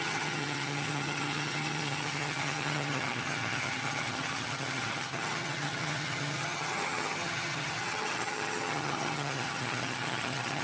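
Hommer countertop blender's motor running steadily at speed, its blades churning a thick crepe batter of milk, flour and egg.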